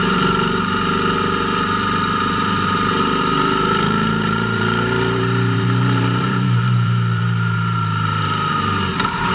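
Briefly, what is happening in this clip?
Motorcycle engine running under way, its pitch rising and falling as the bike accelerates and eases off.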